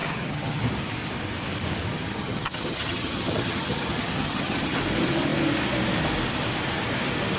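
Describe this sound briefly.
Steady hiss and rustling from a camera carried hidden inside a book, rubbing as it moves.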